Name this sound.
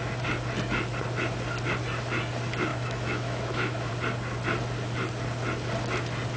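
dog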